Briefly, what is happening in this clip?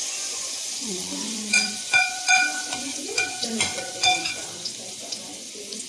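Oil sizzling steadily as okoy fritters shallow-fry in a frying pan.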